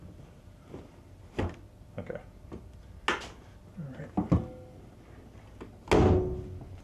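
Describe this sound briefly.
A few separate knocks and thumps as clothes are pushed into the drum of an Electrolux EFLS517SIW front-load washer.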